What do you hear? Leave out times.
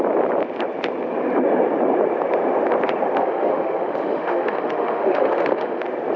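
Strong bora wind buffeting the microphone of a camera held at the side of a moving passenger train, a dense gusting rush mixed with the train's running noise. Many sharp ticks come at irregular intervals throughout.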